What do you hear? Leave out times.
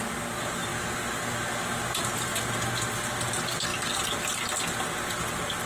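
Milk poured from a carton into a stainless steel bowl, splashing into it.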